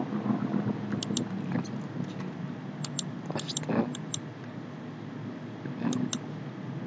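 Computer mouse clicking: several short, sharp clicks, mostly in pairs, as options are picked from a drop-down menu, over a low steady room hum.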